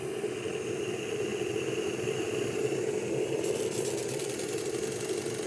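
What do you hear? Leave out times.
Homemade steam engine running steadily on a gas-fired boiler, driving a small generator that lights a bulb, with steam escaping around the pipework.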